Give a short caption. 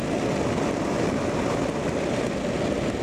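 Motorcycle engine running at a steady cruising speed, its pitch holding nearly level, under a constant rush of wind noise.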